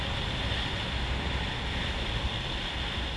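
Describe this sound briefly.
150 cc scooter's single-cylinder engine pulling away.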